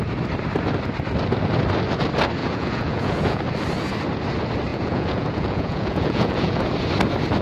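Wind buffeting the microphone at an open door of a passenger train running at speed, over the steady rumble of the coach on the track, with a few sharp clicks.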